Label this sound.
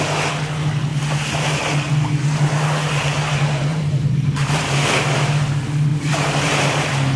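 sea waves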